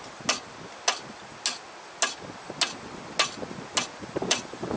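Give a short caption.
Hand-lever grease gun being pumped into the S-cam bushing's grease fitting.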